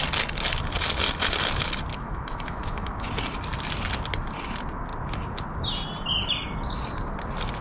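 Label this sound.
plastic packaging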